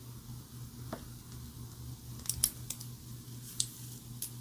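Stainless steel link bracelet and folding clasp of a Tudor Black Bay 58 clicking and rattling as the clasp is opened and the watch is taken off the wrist: a string of small, sharp metallic clicks from about halfway in, over a steady low hum.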